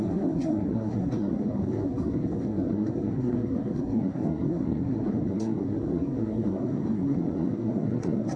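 Steady cabin noise of an Airbus A320-214 on approach, heard from a window seat over the wing: its CFM56 turbofan engines running and air rushing past the fuselage as a constant low rumble, with a few faint ticks.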